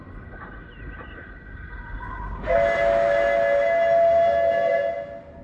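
Steam locomotive whistle blowing one long chord of two close notes. It starts about halfway in and cuts off shortly before the end.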